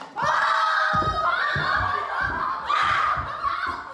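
A person's long, drawn-out yell, with heavy running footsteps thumping on a hard floor about three times a second.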